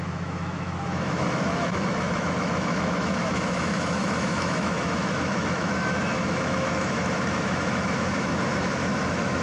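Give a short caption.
Heavy truck's diesel engine running steadily with an even, low pulsing beat, powering the self-loader's hydraulic legs as they raise the truck's front end.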